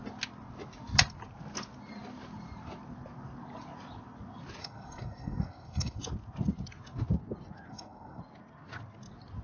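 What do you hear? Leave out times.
Scattered small metallic clicks and light rattles as a bolt is worked loose from the EGR valve with a small thumbwheel ratchet. The taps are irregular, with some louder single clicks among them.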